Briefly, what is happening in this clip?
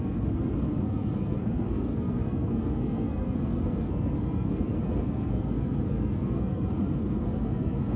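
Steady cabin noise of an Airbus A320 in flight, heard from a window seat beside the wing: the low, even rumble of the jet engines and airflow.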